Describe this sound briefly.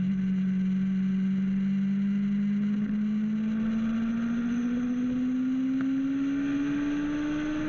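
Racing sidecar outfit's engine heard onboard at high revs, its pitch rising and falling slowly with speed through the corners.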